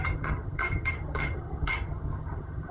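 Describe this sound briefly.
Spoon clinking against a small bowl in a quick run of taps, knocking grated cheese out into a mixing bowl.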